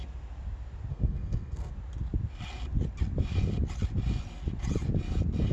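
A round chainsaw file rasps in repeated push strokes across the cutter teeth of a rip chain. The strokes come more often and sound brighter from about two and a half seconds in. The tooth being filed has a damaged, rolled-over edge that drags on the file.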